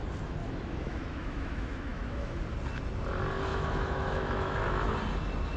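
Tram running with a steady low rumble; from about three seconds in until shortly before the end, a high-pitched squeal of the wheels on curved track rises over it as the tram turns.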